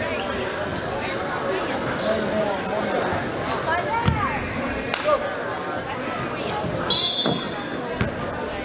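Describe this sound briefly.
Basketball bouncing on a hardwood gym floor during play, with voices echoing around a large gym. Short high-pitched squeaks are scattered through, typical of sneakers on the court.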